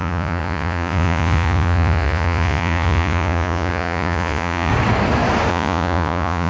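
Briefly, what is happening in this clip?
Steady outdoor road traffic noise: the low hum of car engines.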